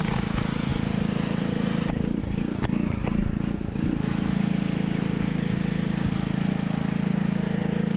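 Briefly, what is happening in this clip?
Pressure washer running steadily: its small engine and pump humming under the hiss of a high-pressure water jet blasting soap off a truck wheel and tyre.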